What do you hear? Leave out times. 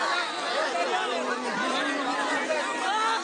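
A crowd of mourners with many voices overlapping: weeping, wailing and calling out all at once.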